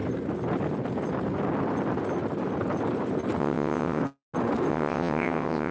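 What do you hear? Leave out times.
Wheels of a dog-pulled rig rolling fast over asphalt: a steady rolling noise with a rapid rattle.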